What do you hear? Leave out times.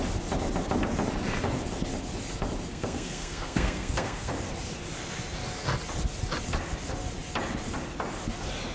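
Whiteboard eraser wiping a whiteboard clean: a dry scraping rub in many quick back-and-forth strokes.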